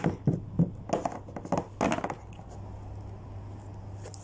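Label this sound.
toy figurines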